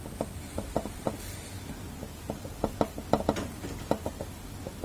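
Pen writing on paper: faint, irregular ticks and light scratches of the pen strokes.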